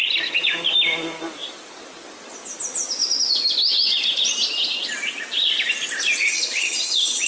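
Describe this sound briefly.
Songbirds singing: phrases of fast, high chirping notes, alternating with a high buzzy trill, with short lulls between phrases.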